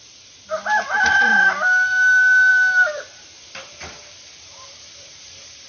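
A rooster crowing once, a single call of about two and a half seconds that starts about half a second in and ends in a long held note.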